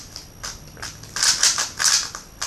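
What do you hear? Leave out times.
A WeiLong GTS v2 M 3x3 speedcube being turned fast in a timed solve: rapid plastic clacking of the layers in bursts of several turns, with short pauses between bursts.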